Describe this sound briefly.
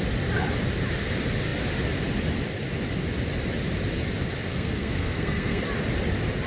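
Steady wind rumbling on the microphone over the wash of surf on a sandy beach, with a few faint, short distant calls.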